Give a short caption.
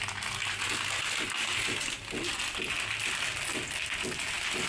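Plastic instant-noodle packets crinkling and crackling as hands squeeze and handle them and their seasoning sachets, an irregular run of small crackles.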